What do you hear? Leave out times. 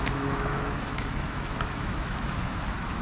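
City street traffic on rain-wet roads, a steady wash of passing cars, with low wind rumble on the microphone.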